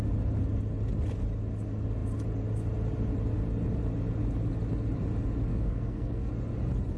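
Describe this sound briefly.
Steady low rumble of a Toyota Rush at road speed: engine and tyre noise heard from inside the cabin.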